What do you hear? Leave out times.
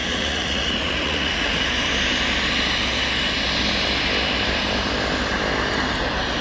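An aeroplane flying over.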